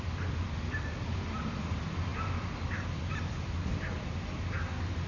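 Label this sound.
bird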